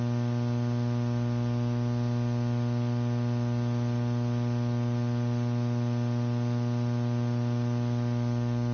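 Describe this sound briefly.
Steady electrical hum with a stack of even overtones, unchanging throughout, on an otherwise quiet broadcast audio feed.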